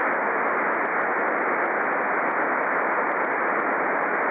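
Steady receiver hiss from a Kenwood transceiver in SSB receive on the 23 cm band (1296 MHz), cut off sharply above about 2.5 kHz by the SSB filter. It is the receiver's noise floor on an open channel while listening for a moon-bounce (EME) reply, with no signal standing out of the noise.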